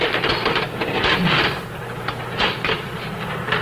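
Steel ball bearings rolling along the rails of a mechanical demonstration board, giving irregular clicks and clacks as they knock along the track and trip the switches that release the next pattern of balls. The loudest click comes about two and a half seconds in.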